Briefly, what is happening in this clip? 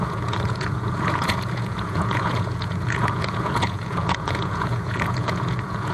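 Dishwasher running its wash cycle, heard from inside the tub: a steady hiss and splash of water spraying over the dishes, over a low hum from the pump, with frequent small ticks of spray hitting the dishes and racks.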